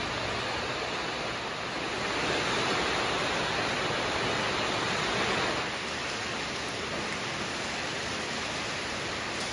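Heavy rain pouring down: a steady hiss that swells a little between about two and six seconds in.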